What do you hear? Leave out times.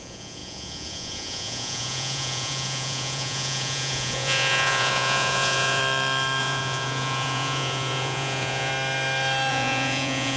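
Spindle moulder starting up.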